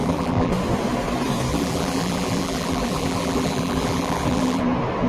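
Compressed-air paint spray gun hissing steadily as it sprays paint onto the body panel, with the high part of the hiss dropping out for about a second near the end.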